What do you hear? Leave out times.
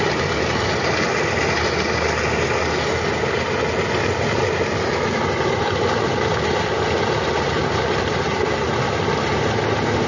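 Sand-and-water slurry gushing steadily from a sand pump's discharge pipe and pouring into muddy water, heard together with a steady engine drone.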